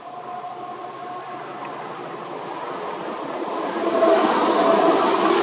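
Class 70 diesel locomotive hauling a freight train, working hard with its exhaust smoking as it approaches. The engine grows steadily louder, with a steady whine over it, and swells sharply about four seconds in.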